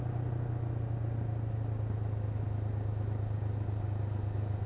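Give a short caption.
Honda Rebel 500's parallel-twin engine running steadily while the motorcycle cruises.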